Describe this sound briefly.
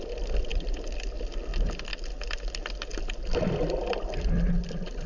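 Underwater ambience picked up by a submerged camera.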